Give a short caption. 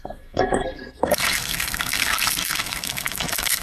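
A series of close-up crunching and clinking sounds, many short crisp clicks and crackles, from fruit and small objects being handled.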